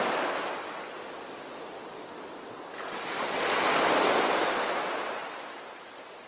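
Gentle surf washing up a sandy beach: one wash fading away at the start, then another swelling to a peak about four seconds in and drawing back.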